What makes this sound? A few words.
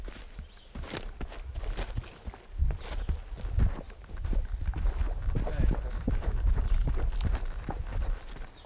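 footsteps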